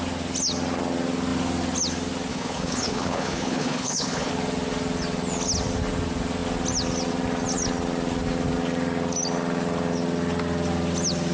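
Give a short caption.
Small birds chirping.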